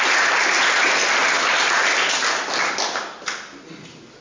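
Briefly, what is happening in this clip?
Audience applauding steadily.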